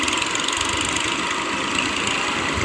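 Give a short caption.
Tractor diesel engine running.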